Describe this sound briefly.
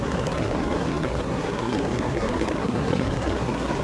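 Cessna 152 in cruise flight: the steady drone of its four-cylinder Lycoming engine blended with a loud, unbroken rush of airflow, heard from outside the fuselage.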